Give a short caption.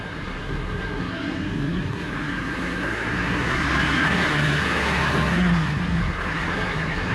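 Land Rover Defender 90's engine working as it climbs out of a muddy slope and drives away.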